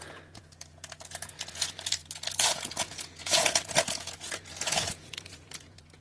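Foil wrapper of a hockey card pack crinkling and tearing open, a run of crackly rustles lasting about three seconds.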